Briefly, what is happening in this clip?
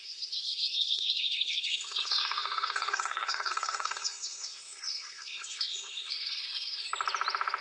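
Several small songbirds singing together: overlapping high, falling trills and chirps.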